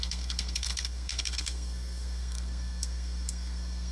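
Computer keyboard typing: about a dozen quick keystroke clicks in the first second and a half, then only a faint, steady low hum.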